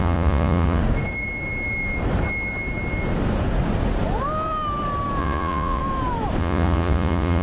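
Rhine Falls' water roaring, a loud, steady rushing noise. About a second in, a steady high tone sounds for about two seconds. Around the middle, a longer tone slides up, holds and then drops away.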